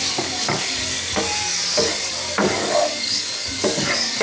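Wooden spoon stirring and scraping ground turkey around a nonstick sauté pan, in regular strokes a little under two a second, over a steady sizzle of the meat frying.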